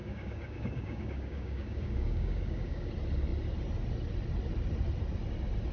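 Car crawling over a rough gravel road, heard from inside the cabin: a steady low rumble of tyres and engine that grows louder about two seconds in.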